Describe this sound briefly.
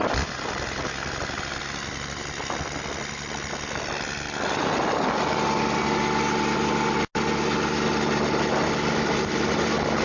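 Cummins turbodiesel pickup engine heard close at its tailpipe.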